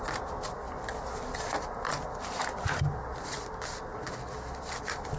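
Tarot cards being handled and laid down on a cloth-covered table: scattered light clicks and slaps of card stock, with a cluster of sharper snaps about one and a half to two and a half seconds in.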